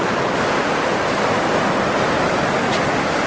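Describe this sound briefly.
Ocean surf breaking and washing up a sandy beach.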